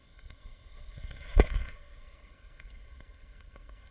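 HobbyKing Stinger 64 electric ducted-fan RC jet making a fast, close speed pass. Its rushing fan noise builds, peaks sharply about one and a half seconds in, then falls away, with wind rumble on the microphone.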